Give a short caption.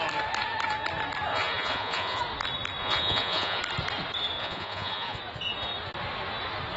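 Indoor volleyball game: players' voices in a reverberant hall.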